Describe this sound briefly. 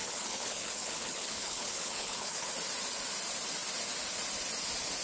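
Waterfall pouring down a rock face into a pool: a loud, steady rush of falling water.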